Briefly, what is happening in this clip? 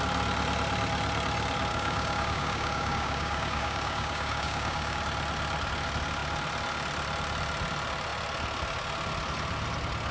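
Mahindra tractor's diesel engine running steadily under load as it drives a rotavator and potato planter through the soil, with a steady whine over the engine note.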